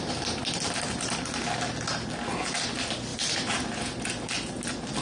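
Crisp leaves of a head of lettuce crackling and snapping as the outer layer is peeled off by hand, a string of short irregular crackles.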